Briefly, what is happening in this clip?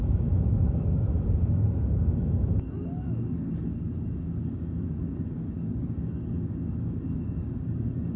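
Airbus A380 engines and airframe heard from inside the cabin on takeoff.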